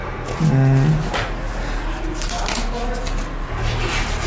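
Sheets of paper in a file being leafed through, rustling and flapping in several short bursts. A short hum from a voice about half a second in.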